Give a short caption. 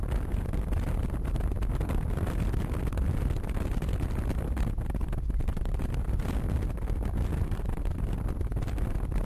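Car driving along a road: a steady, loud low rumble of road and wind noise, with no break.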